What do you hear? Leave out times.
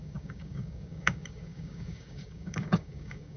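Dometic RM 5380 absorption fridge being lit on gas: a few sharp clicks from its control knob and ignition button.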